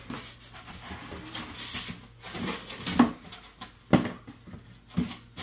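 Irregular knocks, clicks and scrapes of flat-pack bookshelf boards and packaging being shifted and checked by hand.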